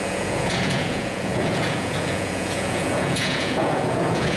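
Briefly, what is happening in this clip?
Heavy diesel engine of a CAT hydraulic excavator running steadily as it sets a large rock boulder into a dump truck's steel bed.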